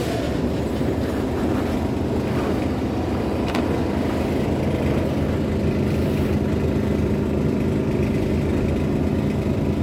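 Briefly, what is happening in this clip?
Steady low rumble with a hum running under it, the continuous background noise of a supermarket floor.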